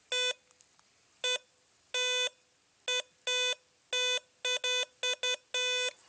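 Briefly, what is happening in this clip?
Garrett Treasure Ace 100 metal detector beeping about a dozen times in an irregular run of short and longer buzzy tones at one steady pitch as it is swept over the ground: it is signalling buried metal under the leaves.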